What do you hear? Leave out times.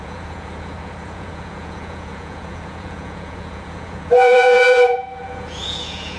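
KiHa 261 series diesel railcar idling.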